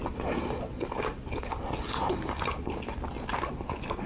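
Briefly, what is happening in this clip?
Close-miked eating of chicken wings: biting and chewing, with irregular sharp mouth clicks.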